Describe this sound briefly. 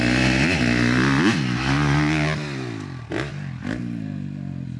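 Dirt bike engine revving hard, its pitch climbing and dropping again and again as the rider works the throttle and gears through jumps.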